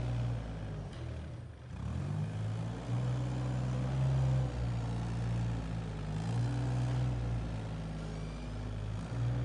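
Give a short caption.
Compact wheel loader's diesel engine running under load, its pitch rising and falling again and again as the machine pushes manure along the barn alley and backs up.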